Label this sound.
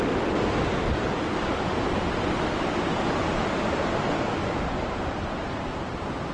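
river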